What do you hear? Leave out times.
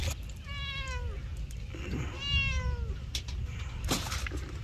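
Aluminium foil crinkling and rustling as it is pressed around a foil-wrapped package.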